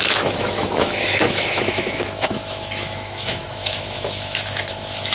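A few light knocks and clatters of plastic toy kitchenware being handled, the sharpest right at the start and another about a second in, then quiet room tone with a faint steady hum.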